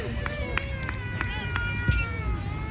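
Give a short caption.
Young players and onlookers shouting and calling across an open soccer field, in high, drawn-out voices whose pitch rises and falls, with a few faint knocks among them.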